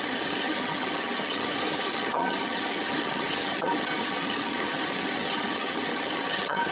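Hands dredging a chicken thigh in flour on a porcelain plate: faint rubbing and patting, broken by three sharp clinks against the plate.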